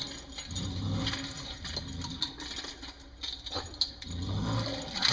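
A young raccoon held in a dog-proof trap inside a corrugated metal culvert growling low in short spells, with the trap's chain and metal rattling and scraping as a hand reaches in. A loud, rasping burst comes near the end.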